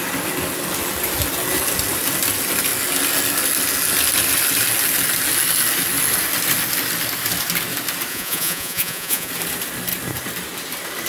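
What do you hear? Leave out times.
Model electric train running on its track: a steady running noise with a faint constant whine and occasional sharp clicks of the wheels over the rail joints.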